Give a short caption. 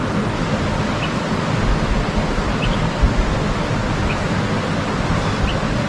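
Steady wind noise buffeting the microphone.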